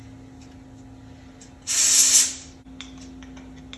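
Aerosol spray can giving one short hissing spray of about half a second, about two seconds in, followed by a few light clicks.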